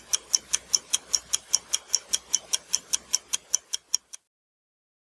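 Even, rapid ticking, about five ticks a second, fading away and stopping about four seconds in.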